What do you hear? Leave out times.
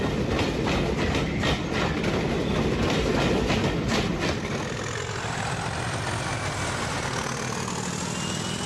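Model train of OO gauge 21-ton mineral wagons running along the track: a steady rumble with fast clicking of the wheels over rail joints.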